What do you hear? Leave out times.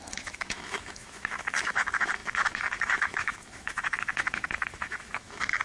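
Hand-held abrading stone rubbed quickly back and forth along the edge of a Georgetown flint core, grinding the striking platform to prepare it for blade removal.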